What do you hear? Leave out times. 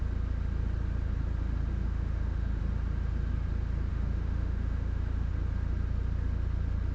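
Cabin noise of a Subaru WRX being driven: a steady low rumble from its flat-four engine and the road, heard from inside the car.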